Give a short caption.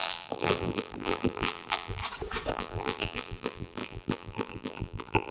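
A person chewing a mouthful of food close to the microphone with the mouth closed.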